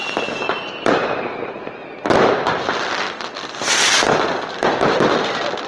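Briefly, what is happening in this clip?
Fireworks display: dense, irregular bangs and crackling from bursting shells.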